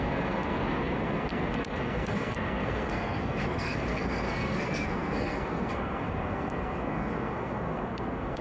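Steady outdoor background rumble, with a bird calling in a short, quick series of notes about three and a half seconds in and a few sharp clicks.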